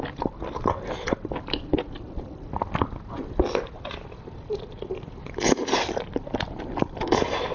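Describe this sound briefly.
Mouth sounds of eating a blood sausage in spicy sauce: biting, chewing and wet smacking and squelching of the casing and sauce, a dense run of short smacks.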